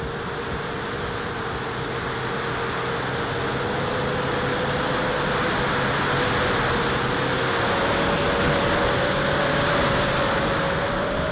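Mini quadcopter's electric motors and three-blade propellers humming steadily, recorded on the onboard camera amid heavy wind rush. The hum rises in pitch and gets louder about seven and a half seconds in, then drops back near the end.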